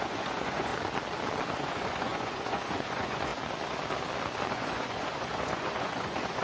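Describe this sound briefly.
Steady rain falling on a thatched roof of dried lontar palm leaves, a dense, even hiss of drops that holds constant throughout, with no thunder.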